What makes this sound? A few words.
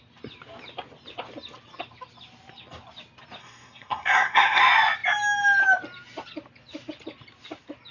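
rooster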